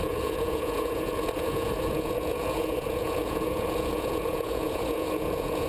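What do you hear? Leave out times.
Engine of the camera's motor vehicle running steadily at low speed, heard from on board, over a low rumble of wind noise.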